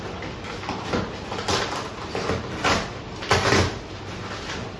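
Brown paper packaging rustling and crinkling as a parcel is unwrapped and handled, in several short irregular spells, the loudest right at the start and about three and a half seconds in.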